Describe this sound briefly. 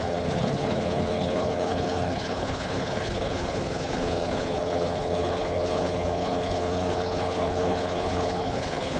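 Yamaha SS motorcycle's small single-cylinder engine running steadily on the move, its pitch sinking slowly and rising again as road speed changes, over a constant rush of wind and road noise.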